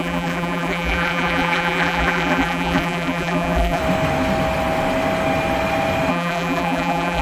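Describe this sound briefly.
Class 465/9 Networker electric train heard on board: its GEC Alsthom GTO-VVVF traction inverter and motors whine over the steady rumble of the wheels on the track. The whine is several steady tones that slowly rise in pitch, as they do while the train gathers speed.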